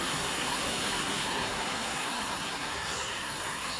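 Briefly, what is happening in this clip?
Wheel loader's diesel engine running steadily under load as it pushes deep snow with a front V-plow.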